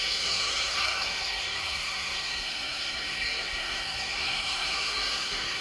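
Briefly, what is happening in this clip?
Align T-Rex 450 electric RC helicopter in flight: a steady, buzzing whine from its motor and rotor.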